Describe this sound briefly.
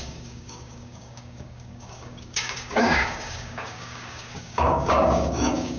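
Pipe wrenches clanking on threaded black iron pipe as a fitting is turned, with short squeaks from the joint.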